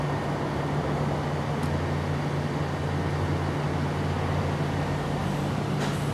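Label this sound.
machine hum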